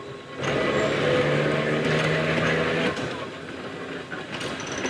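Manx Electric Railway open crossbench tramcar passing close by: a steady electric hum over wheel-on-rail noise for about two and a half seconds. The hum stops suddenly about three seconds in, leaving quieter rolling and a few clicks as its open trailer goes by.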